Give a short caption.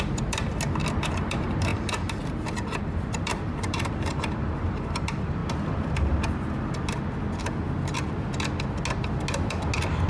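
Irregular metallic clicks and clinks of hand tools and engine parts being handled during reassembly work, over a steady low hum.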